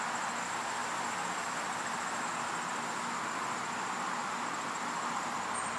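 Steady outdoor background hiss with a constant thin high-pitched tone; the butterflies themselves make no audible sound.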